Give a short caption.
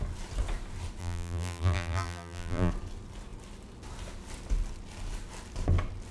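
Ground beef and mashed potato being kneaded by a plastic-gloved hand in a stainless steel bowl: irregular wet squishing and glove crinkling, with a few sharp knocks.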